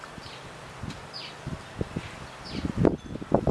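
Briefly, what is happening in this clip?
Wind buffeting the microphone in uneven gusts, a low irregular rumble that rises and falls, with a few faint short high chirps now and then.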